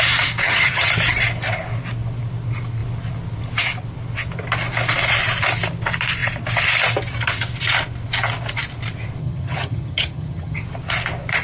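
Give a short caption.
A sheet of colour paper being folded by hand into a triangle: irregular rustling and crinkling as it is handled, with short scrapes as the folds are pressed flat against a wooden tabletop.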